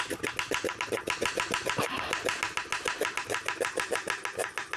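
Kitchen knife slicing an onion on a wooden chopping board: a rapid, even run of knife taps on the board, about eight a second.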